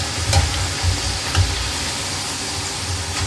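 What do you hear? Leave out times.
Lachha pakoras (battered onion fritters) deep-frying in hot ghee: a steady sizzle with scattered crackles and pops, and a few soft low knocks.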